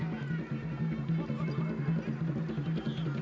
Old Independence Stadium, Matero, Lusaka, Zambia - Zambia Popular Theatre Alliance in action…
Imagine 260 young people in intense movement in the empty stadium, drummers, contemporary and traditional dancers, acrobats, magicians…. You are listening to a bin-aural soundscape-recording of the Zambia Popular Theatre Alliance (ZAPOTA) rehearing for the opening of the Zone 6 Youth Sports Games…
The complete playlist of ZAPOTA rehearsing is archived here:
26 November